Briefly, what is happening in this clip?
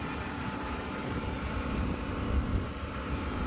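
Boat engine running steadily under way, a constant drone under an even rushing noise.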